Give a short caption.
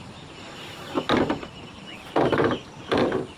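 Irregular chopping and knocking on wood: single strikes and short clusters of blows at uneven gaps.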